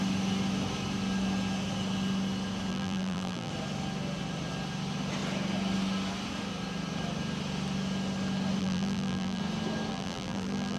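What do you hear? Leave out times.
City street ambience: a steady low hum of motor traffic, with no sudden events.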